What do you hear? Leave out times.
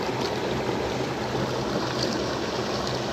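Steady rush of flowing river water, with a few faint ticks now and then.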